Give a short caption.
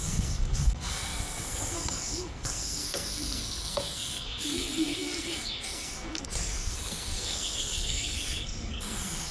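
Aerosol spray paint can hissing in long bursts, with short breaks as the nozzle is released and pressed again.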